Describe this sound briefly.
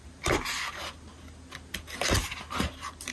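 Photobook pages being turned by hand: quiet paper rustles and swishes.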